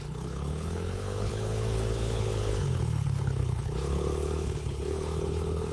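Small dirt bike engine revving under load as the bike pulls through mud, its pitch climbing, dropping about two and a half seconds in, then climbing again and holding.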